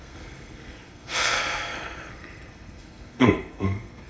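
A man's breathy hiss through the mouth, starting about a second in and fading over about a second, followed near the end by two short, low chuckles.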